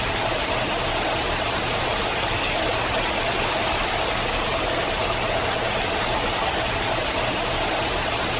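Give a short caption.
Water running down a steep rock face in a thin sheet, a steady unbroken rush.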